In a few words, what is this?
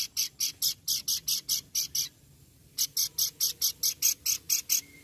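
babbler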